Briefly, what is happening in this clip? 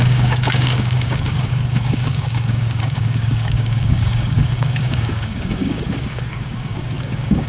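Horse's hooves on sand and fibre arena footing during a dressage test, a soft, muffled beat at the trot. A steady low hum runs underneath.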